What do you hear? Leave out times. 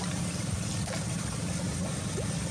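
Battery-powered backpack electrofishing rig running with a steady low buzz, broken by a few sharp clicks.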